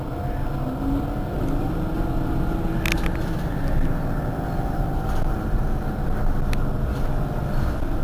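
Mercedes-Benz Citaro G C2 Euro 5 articulated bus's diesel engine idling at the rear of the bus, a steady low rumble, with a brief sharp click about two and a half seconds in and a louder low surge near the end.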